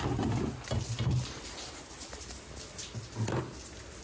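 Handling noises of a chainsaw and tools being moved on a workbench: a few dull thuds and rustles in the first second and a half, then one sharp knock about three and a half seconds in.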